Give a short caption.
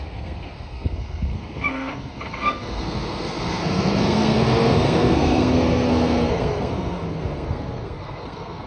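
Scania P230 box truck's diesel engine running as the truck drives slowly around.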